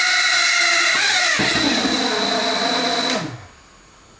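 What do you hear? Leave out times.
The four 8x20mm brushed motors of an ultra micro quadcopter spinning its props at flying speed, a steady high whine with a hissing edge.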